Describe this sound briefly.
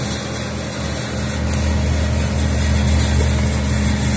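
Steady low mechanical hum of a running machine in the workshop.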